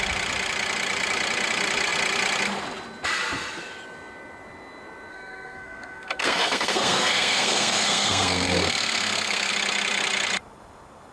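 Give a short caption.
Mercedes-Benz E300 4Matic V6 engine running and being revved. The first part is a loud steady rush that stops abruptly.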